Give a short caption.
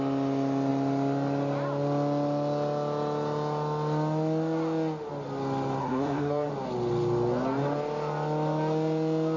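Portable fire-pump engine running at high revs, pumping water to the hose lines.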